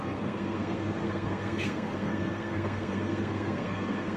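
Steady mechanical hum with a low rushing noise, with a short knock at the start and a faint tap about two seconds in.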